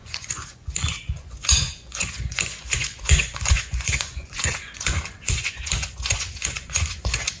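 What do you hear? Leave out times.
A fork mashing ripe bananas in a glass bowl: quick repeated wet, squishy strokes with the tines clinking against the glass.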